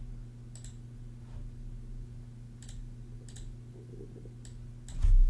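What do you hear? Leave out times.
A few isolated computer mouse clicks.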